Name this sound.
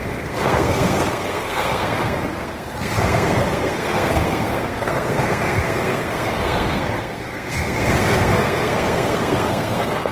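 sea waves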